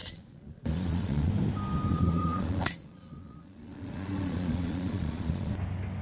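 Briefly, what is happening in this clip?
Three sharp cracks of a PowerBilt Air Force One driver striking golf balls off the tee.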